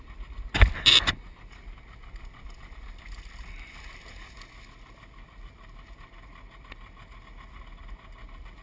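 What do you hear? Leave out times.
Skiff's outboard motor running slowly with a steady low rumble as the boat pushes through water hyacinth.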